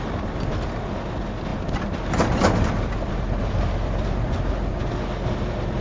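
Open military-style jeep driving at road speed: a steady low engine rumble under wind noise and light body rattles. About two and a half seconds in, a brief louder burst of rattling.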